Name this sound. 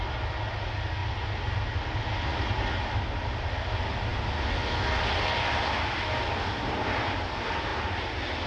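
aircraft engine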